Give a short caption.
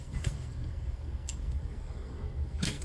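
A few sharp clicks and scratches from an art knife blade working in thin paper.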